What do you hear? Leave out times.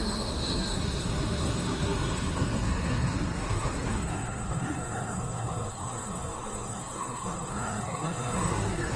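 Radio-controlled model airplane in flight: its motor whines, the pitch rising and falling with the throttle, over steady wind rush on the microphone.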